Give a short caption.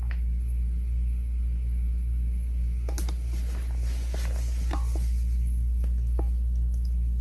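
Steady low electrical hum under faint finger taps on phone screens and keys.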